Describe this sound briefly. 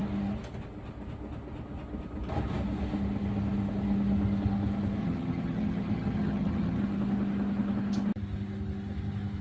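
Samsung WW90T684DLHS7 front-loading washing machine running its drum: a steady motor hum over a pulsing low rumble.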